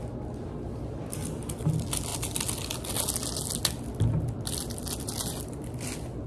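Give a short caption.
Thin plastic wrapper crinkling and tearing in several bursts, with a couple of sharp clicks: a drinking straw being peeled off a small milk carton and unwrapped.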